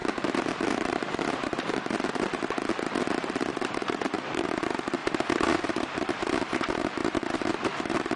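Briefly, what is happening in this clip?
Daytime aerial fireworks by Senatore Fireworks: a dense, unbroken barrage of bangs and crackling reports from many small shells bursting overhead.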